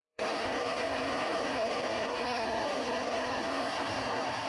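Nebulizer air compressor running with a steady, even mechanical hum, starting just under half a second in.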